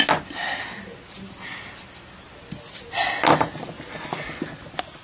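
A few knocks and clicks of a wooden hearth board and a knife being handled and set down on a wooden floor, with the loudest knock about three seconds in.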